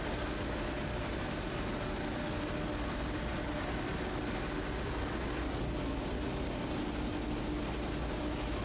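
Strippit FC1250M CNC turret punch press running: a loud, steady machine noise with a constant hum.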